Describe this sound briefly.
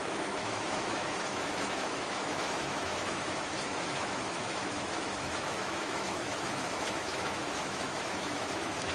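Steady rain falling, a constant even hiss that does not change.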